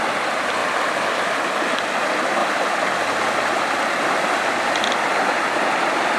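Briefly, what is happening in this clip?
Stream water rushing over a small rocky cascade: a steady, loud rush of white water.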